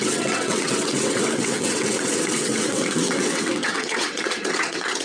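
Crowd of football spectators cheering and shouting together, with scattered clapping joining in about four seconds in.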